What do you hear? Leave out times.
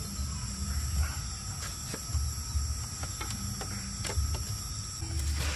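Steady, high-pitched chorus of insects such as crickets, with a few faint knocks and taps scattered through it.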